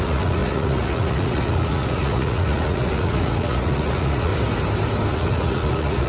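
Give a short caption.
Gravity-feed compressed-air paint spray gun hissing steadily as it sprays paint, with a steady low hum underneath.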